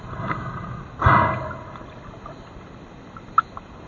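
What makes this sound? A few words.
diver breathing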